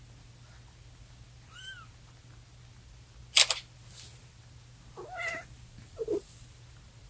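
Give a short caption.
Newborn kittens giving about six short, high-pitched mews at intervals, the last one a little longer.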